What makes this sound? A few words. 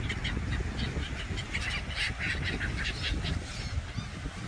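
gull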